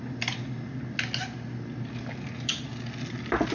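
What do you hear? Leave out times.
A person sipping a soft drink through a straw from a paper fountain cup: a handful of faint, short clicks and sips, mouth and cup sounds, over a low steady room hum.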